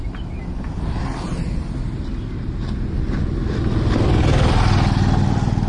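Steady low rumble of riding along a road. A truck passes close by, its noise swelling to the loudest point about three and a half to four and a half seconds in.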